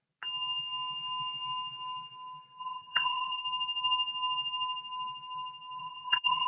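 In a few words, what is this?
bell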